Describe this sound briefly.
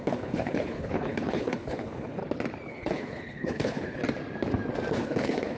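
Fireworks and firecrackers going off all around in a dense, unbroken run of sharp bangs and crackling.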